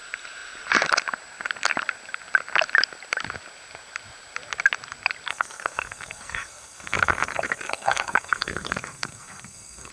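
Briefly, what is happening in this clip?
River water heard through a submerged action camera, muffled: irregular crackling, gurgling and knocking of water against the camera, in clusters with quieter gaps between.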